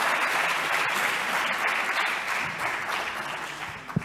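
Audience applauding, dying away over the last second or so, with a brief thump near the end.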